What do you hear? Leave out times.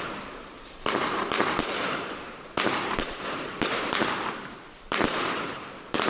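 A 25-shot consumer fireworks cake, the Luypaers Eurasian Lynx, firing in sequence.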